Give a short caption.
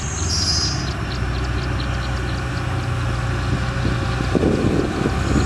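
Dump truck's diesel engine running as the raised bed tips out a load of soil.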